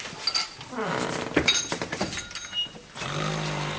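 Small metal objects clinking as they are grabbed and shoved into a cloth sack, with a low vocal sound sliding down in pitch about a second in and a short steady low hum near the end.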